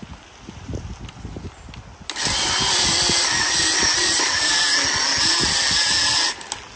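Brush crackling and snapping, then a cordless electric pole saw's motor runs with a steady whine for about four seconds and cuts off.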